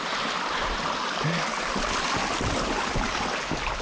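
Steady rushing noise like running stream water, with a few soft thumps.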